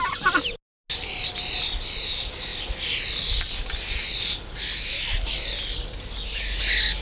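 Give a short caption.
A brood of ducklings peeping continuously while feeding, mixed with lower, softer calls from the adult ducks.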